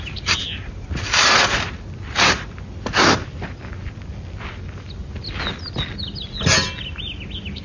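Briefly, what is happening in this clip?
A shovel scraping and digging into dry, sandy ground in several separate strokes.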